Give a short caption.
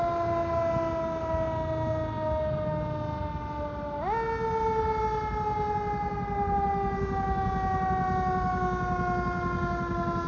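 Fire engine's air horn held in two long blasts, the pitch sagging slowly through each, over the truck's engine rumble.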